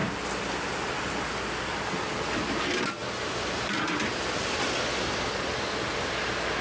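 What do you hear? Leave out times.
Steady bubbling hiss of ramen boiling in a bowl on an automatic induction ramen cooker, under a faint steady hum.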